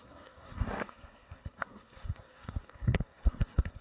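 Footsteps and rustling in forest-floor litter: irregular crunches, snaps and thumps as the ground is stepped on and disturbed. They are loudest in a quick cluster near the end.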